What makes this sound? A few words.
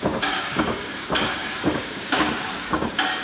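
punching press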